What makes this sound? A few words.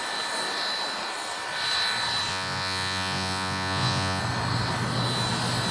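engine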